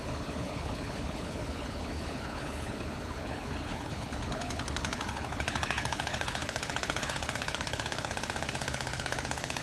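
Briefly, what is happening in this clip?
Large river ferry's diesel engine running with a steady low rumble over churning propeller wash.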